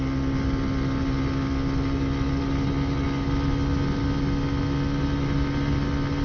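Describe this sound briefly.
Motorcycle engine running steadily at a cruise of about 95 km/h, heard through a helmet-mounted lavalier mic along with wind and road rumble.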